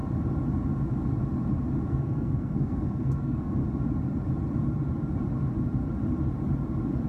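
Steady low rumble of cabin noise inside a Boeing 767-300 airliner in flight, with faint steady tones above it.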